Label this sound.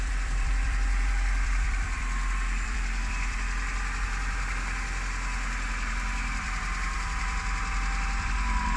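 car engine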